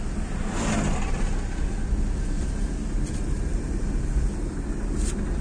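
In-cabin road noise of a Maruti Swift Dzire driving at road speed: a steady low rumble of engine and tyres, with a brief whoosh about half a second in as an oncoming car passes.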